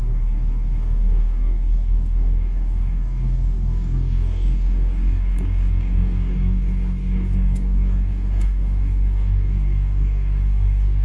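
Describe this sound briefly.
Boeing 777-300ER's GE90 turbofan engines being started, heard from inside the cabin.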